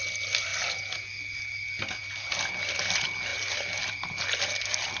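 Hands swishing and rubbing a bucketful of small shelled insects in water to wash them: uneven splashing and clicking of the shells against each other and the plastic bucket. A steady high-pitched tone runs underneath.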